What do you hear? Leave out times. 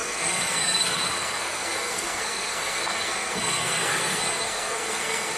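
CNC machine running: a steady machine hum with a few clusters of sharp clicks and knocks, and faint rising and falling whines as the motors change speed.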